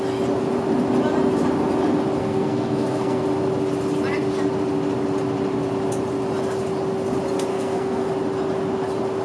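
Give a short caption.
City bus engine and drivetrain heard from inside the cabin as the bus moves off from slow traffic and drives on, the engine note rising and falling, with a steady whine throughout and a few sharp rattling clicks.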